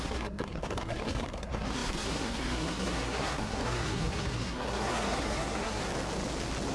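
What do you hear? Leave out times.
Steady wind buffeting the microphone on a jet boat running along a river, with the rush of water and the boat's engine under it.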